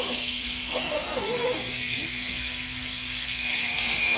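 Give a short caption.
The small electric motor and gears of an HB ZP1001 Unbounded Pioneer RC crawler whine steadily as it crawls, with light crunches of its tyres on dirt and stones.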